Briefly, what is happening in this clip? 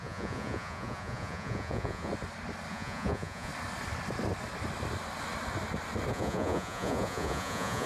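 John Deere tractor's diesel engine running under load as it pulls an AerWay aerator and rolling-basket harrow across pasture.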